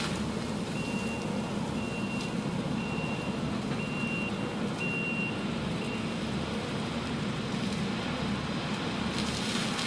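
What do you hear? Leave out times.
Kubota SVL90 compact track loader running a SSECO forestry mulcher through brush: a steady diesel drone with the mulching head chewing.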